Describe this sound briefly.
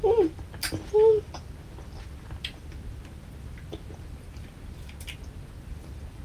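Close-up chewing of fresh lychee with scattered small clicks and crackles from peeling the thin shells by hand.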